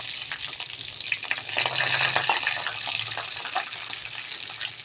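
Fresh curry leaves sizzling in a spoonful of hot oil in a kadai during tempering: a steady hiss with many small, quick crackling pops.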